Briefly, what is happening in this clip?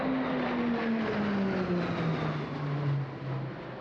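Formation of six Pilatus PC-21 turboprop trainers passing overhead.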